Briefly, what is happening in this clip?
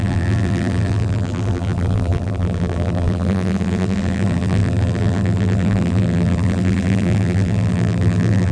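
Heavy diesel engine of a wheel loader driving a snow-blower attachment, running steadily with a deep, loud drone.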